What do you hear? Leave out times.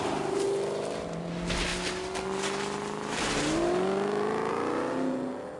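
Ford Mustang sports car engine accelerating hard.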